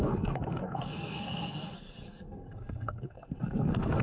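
Scuba diver breathing underwater through a regulator: a low bubbling gurgle of exhaled bubbles, then an inhaled breath hissing through the regulator for about a second, and a single click near the end.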